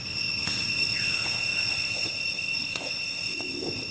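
Steady, high-pitched drone of insects (crickets or cicadas), unbroken throughout, with a single sharp click about three seconds in.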